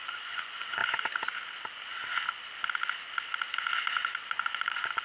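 A quick run of light clicks and taps, several a second, starting about halfway through, over a faint hiss: handling noise around a baitcasting rod and reel in a plastic kayak hull.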